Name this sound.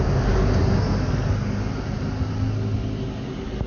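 motorcycle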